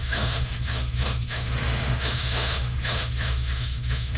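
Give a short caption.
Aerosol hair spray can spraying onto hair in a series of short hissing bursts with brief pauses between them.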